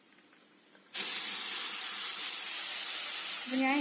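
Cooked green peas and their cooking liquid tipped into a hot pan of fried masala, setting off a loud, steady sizzling hiss that starts suddenly about a second in.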